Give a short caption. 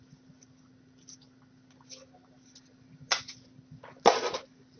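Trading cards and plastic card packaging being handled on a table: light taps and rustles.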